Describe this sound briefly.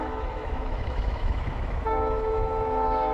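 ALCO diesel locomotives (an RS11 and an RS32) running, a steady heavy engine rumble mixed with rail noise.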